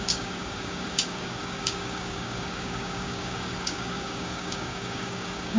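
A steady low hum with about five light, short ticks spread through it, from hands handling craft materials at a worktable.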